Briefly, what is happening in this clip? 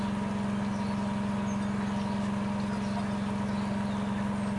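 A steady low mechanical hum runs throughout.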